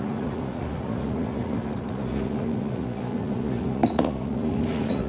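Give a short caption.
Grooming scissors snipping the fur around a dog's paw.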